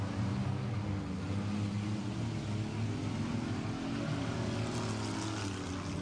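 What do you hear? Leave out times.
Several demolition-derby minivan engines running and revving together, their pitch rising and falling.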